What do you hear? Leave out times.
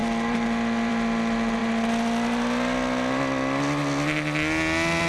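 Race motorcycle's engine heard from onboard while lapping a circuit. The revs sink slowly and climb again several times, with the engine note breaking off briefly a few times.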